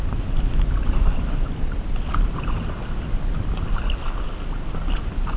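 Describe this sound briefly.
Kayak paddling: the paddle blade dipping and splashing, with water dripping, over a steady low rumble of wind on the microphone.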